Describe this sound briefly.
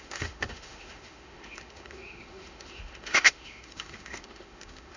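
Release backing rustling and crackling as it is peeled off a roll of self-adhesive flashing tape, in scattered short crinkles and taps.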